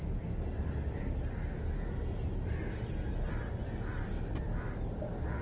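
A run of short, faint bird calls, about eight in quick succession from about half a second in, over a steady low rumble, with a couple of sharp clicks.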